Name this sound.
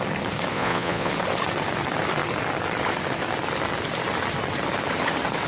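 rain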